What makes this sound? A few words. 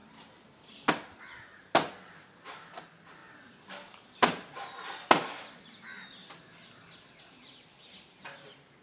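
birds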